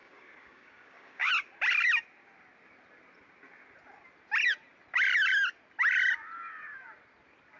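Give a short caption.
Alexandrine parakeet giving short, harsh calls, about a dozen in all, some single and some in quick pairs.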